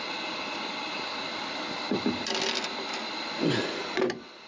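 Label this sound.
knock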